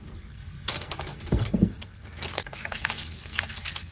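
Plastic-foil seasoning sachet crinkling as it is handled and tipped out, in scattered faint crackles.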